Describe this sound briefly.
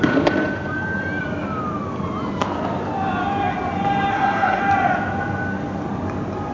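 Police vehicle siren wailing, its pitch sliding slowly up and down.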